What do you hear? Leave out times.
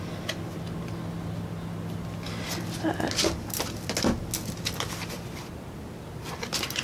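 Tarot cards being handled and sorted.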